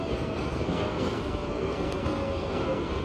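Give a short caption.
New York City subway 7 train running, heard from inside the car: a steady rumble of wheels on rails.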